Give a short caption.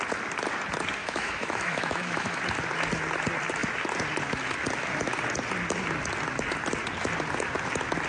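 Concert audience applauding, many hands clapping in a steady, dense stream.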